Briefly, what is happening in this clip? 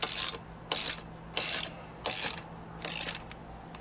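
Socket ratchet wrench tightening the nuts on a SumoSprings bracket over a trailer leaf-spring axle, with a quick burst of ratchet clicks on each back-swing.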